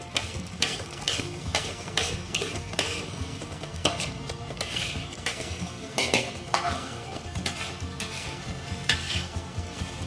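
Food stir-frying in a hot pan: a metal spatula scrapes and tosses about twice a second over a steady sizzle.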